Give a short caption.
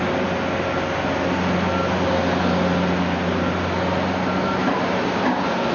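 Heavy diesel engines of a Caterpillar 345C hydraulic excavator and a waiting transfer dump truck running steadily as the excavator digs and loads dirt.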